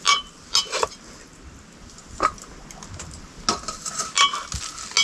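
A metal serving spoon clinks against steel plates and the rice pot while cooked rice is scooped and served. There are about eight sharp clinks at uneven intervals.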